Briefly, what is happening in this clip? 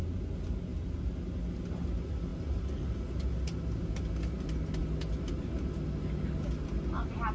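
Cabin noise in a Boeing 737-800 rolling out after landing: a loud, steady rumble of the engines and the wheels on the runway.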